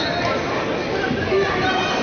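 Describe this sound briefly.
Spectators in a gym shouting and talking.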